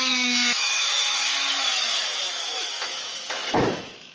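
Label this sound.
power saw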